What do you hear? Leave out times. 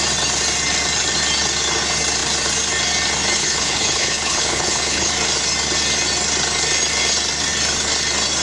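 Truck-mounted borehole drilling rig drilling with compressed air: a loud, steady hiss and rattle as dust and cuttings blast from the hole, without a break.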